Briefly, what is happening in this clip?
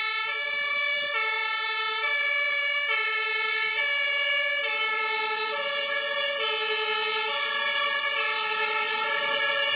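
A Mercedes-Benz Sprinter fire-service command van drives off with a rush of engine and wind noise.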